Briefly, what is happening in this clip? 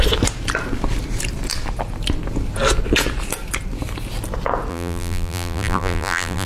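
Close-up biting and chewing of braised pig's trotters: gelatinous skin and meat being bitten, pulled and chewed, with many quick mouth clicks throughout.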